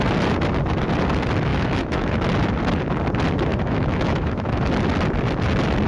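Wind buffeting the camera microphone aboard a moving ferry: a steady, loud rushing noise, heaviest in the low end, with irregular gusty flutter.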